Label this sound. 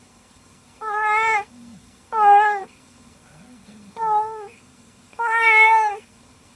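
cat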